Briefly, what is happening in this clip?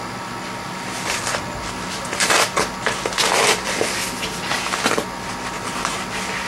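Paper and plastic packaging rustling and crinkling as a mail package of trading cards is handled and opened.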